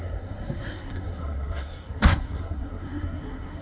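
Electric power-liftgate motor humming steadily as the gate closes, then a single loud thump a little past two seconds in as it latches, followed by a lower steady hum.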